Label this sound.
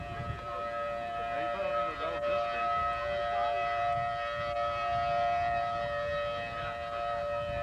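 siren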